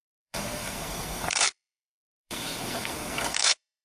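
A camera giving a short, high click twice, about two seconds apart. Each click ends a short stretch of faint room tone that sits between dead-silent gaps where brief close-up clips are cut together.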